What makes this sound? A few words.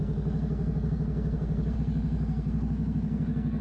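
motorcycle engine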